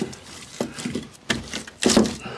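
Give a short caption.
Irregular wooden knocks and clunks of split firewood being handled.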